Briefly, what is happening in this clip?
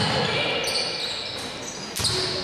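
Basketball dribbled and bouncing on a hardwood court in a large sports hall, in short repeated strikes, with voices in the hall throughout.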